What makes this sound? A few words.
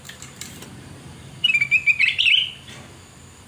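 bulbul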